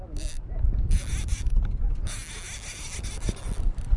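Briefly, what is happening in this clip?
A conventional fishing reel buzzing mechanically as it is cranked against a hooked snook.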